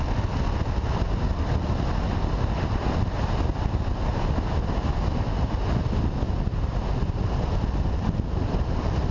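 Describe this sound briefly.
Motorcycle riding at road speed heard from a helmet-mounted action camera: steady wind rushing over the microphone, with the bike's engine running underneath.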